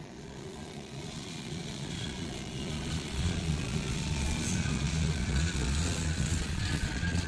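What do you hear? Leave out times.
Manchester Metrolink M5000 tram approaching and slowing: a rumble of wheels on rail grows steadily louder while the whine of its electric traction motors falls slowly in pitch.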